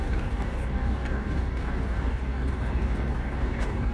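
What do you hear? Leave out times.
Cessna 172's engine and propeller running steadily as a deep, loud drone inside the cabin while the plane rolls along the runway.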